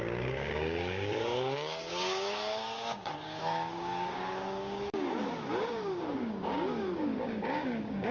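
Engines being revved hard. First one engine's note climbs steadily for about three seconds as it accelerates. From about four and a half seconds in come quick repeated rev blips, the pitch rising and falling about once a second.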